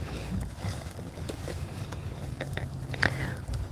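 Gloved hands digging and rummaging through loose, damp potting soil among rustling leaves, with scattered small crackles and one sharper snap about three seconds in.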